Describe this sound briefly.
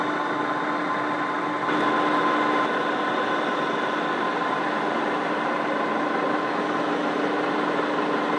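Köping S8C metal lathe running with a steady mechanical hum and a constant whine from its motor and gearing.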